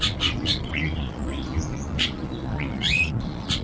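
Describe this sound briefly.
Birds calling: many short, sharp chirps and brief rising notes in quick, irregular succession, over a steady low background rumble.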